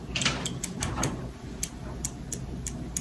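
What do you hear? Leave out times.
Insulin pen clicking faintly as its 34-unit dose is pushed in under the skin.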